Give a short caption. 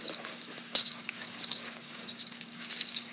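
DeWalt tool belt with suspenders being put on and fastened.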